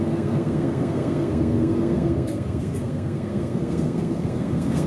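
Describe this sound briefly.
Isuzu Erga city bus's V8 diesel engine running as the bus drives, heard from on board.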